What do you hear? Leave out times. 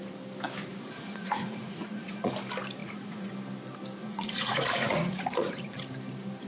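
Water splashing and dripping in a stainless steel sink as a small dog is bathed.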